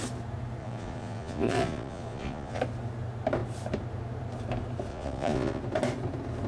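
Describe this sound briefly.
Sharp metal clanks and knocks, about six, irregularly spaced, as the stainless inner pot and its fold-down handle of a Shuttle Chef vacuum cooker are worked against the insulated outer container; the inner pot is stuck and won't lift out. A steady low hum runs underneath.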